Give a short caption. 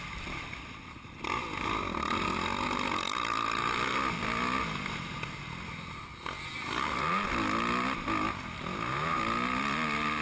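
Honda CRF250R's single-cylinder four-stroke engine, heard from a camera mounted on the bike, racing hard around a motocross track. The revs rise and fall again and again as the throttle is opened and closed.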